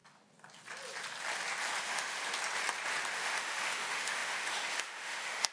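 Large audience applauding, swelling over the first second, holding steady, then dying away after about five seconds, with a few sharp knocks near the end.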